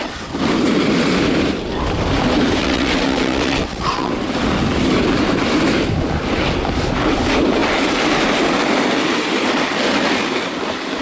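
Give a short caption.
Wind rushing over the microphone during a fast downhill run on packed snow.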